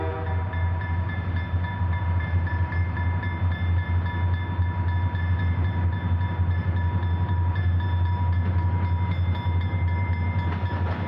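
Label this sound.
freight train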